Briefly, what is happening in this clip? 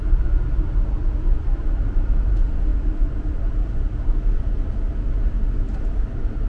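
Steady low rumble of a car ferry's engines and machinery, heard on board the ship.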